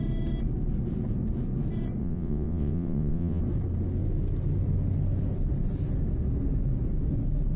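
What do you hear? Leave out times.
Road and engine noise inside a moving car's cabin: a loud, steady low rumble.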